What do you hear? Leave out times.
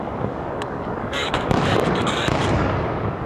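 Aerial fireworks bursting overhead in a continuous rumble of reports.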